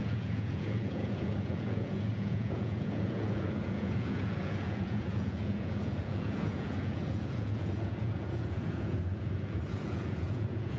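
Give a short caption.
A double-stack intermodal freight train passing close by: steady rumble of the container-laden well cars rolling on the rails, over a low steady drone.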